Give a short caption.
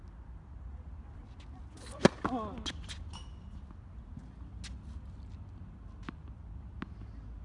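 A tennis serve.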